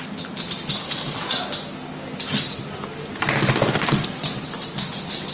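A small dog's claws clicking and pattering on a hardwood floor as it scampers about, with a quick flurry of clicks about three seconds in.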